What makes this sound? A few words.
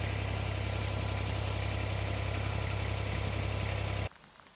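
utility vehicle engine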